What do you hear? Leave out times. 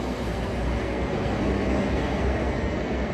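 Shinkansen train pulling out of the station.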